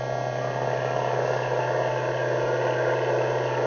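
A steady low mains hum on an old film soundtrack. Within the first second a faint, even drone of a propeller aircraft engine fades in and then holds.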